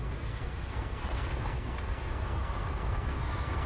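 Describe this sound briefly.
Motor scooter riding over a rough gravel lane: a steady low wind rumble on the microphone over the engine's hum, with frequent sharp clicks and knocks from the tyres and bodywork on the stones.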